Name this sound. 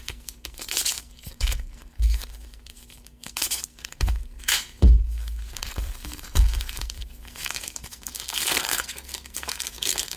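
card pack wrapper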